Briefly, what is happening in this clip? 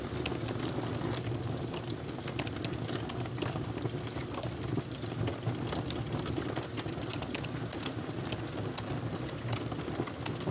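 Steady typing on a laptop keyboard: quick, irregular key clicks with a few louder key strikes, over a steady low hum.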